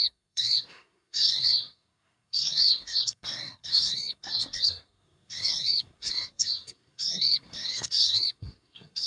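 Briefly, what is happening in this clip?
Sunbird lure calls: quick series of sharp, high chirps from sogok ontong and kolibri ninja sunbirds calling noisily.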